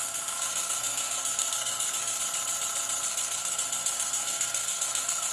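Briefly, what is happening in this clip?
A few light clicks.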